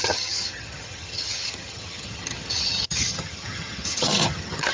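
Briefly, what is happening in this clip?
Handheld angle grinder with a cutting disc cutting steel plate, a loud, hissing grind in two long runs with a short break between them. Before it, quieter arc-welding crackle and a few taps.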